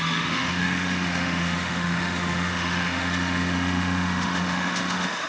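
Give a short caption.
New Holland T6070 tractor's diesel engine running steadily while working a round baler.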